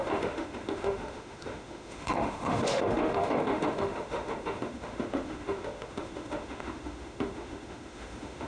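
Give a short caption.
A chunk of dry chalk bitten and chewed close to a clip-on microphone.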